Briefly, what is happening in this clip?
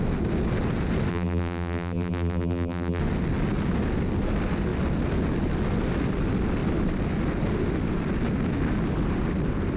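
Motorcycle riding at road speed: a steady loud rush of wind on the microphone with the bike's engine running beneath it.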